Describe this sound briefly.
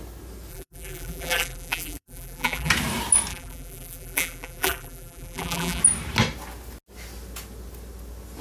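Plastic and metal makeup cases, a powder box, a foundation stick, a compact and a palette, clacking and knocking as they are picked up off a hard vanity top and set down into a drawer of makeup. The knocks come at irregular moments, each short and sharp.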